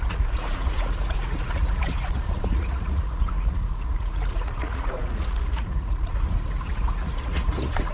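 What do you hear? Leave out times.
Steady low rumble and water noise of a sea-fishing boat, with scattered small knocks and clicks and a faint steady high tone.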